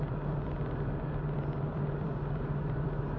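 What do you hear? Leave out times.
Steady drone of a car cruising at motorway speed, heard from inside the cabin: an even low engine hum under constant tyre and road noise, with no change in pitch.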